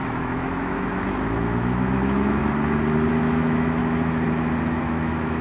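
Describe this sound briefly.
New Holland T6070 tractor's six-cylinder diesel engine running under load as it pulls a grass harrow.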